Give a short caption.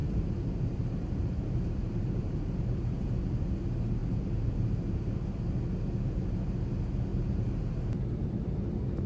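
Steady rumble of an Airbus A380 in flight, heard inside the passenger cabin: engine and airflow noise.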